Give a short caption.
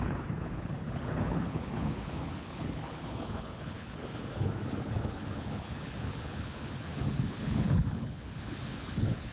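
Steady rain hiss.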